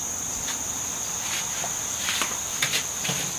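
A steady high-pitched tone in the background, with a few faint clicks and taps scattered through the second half.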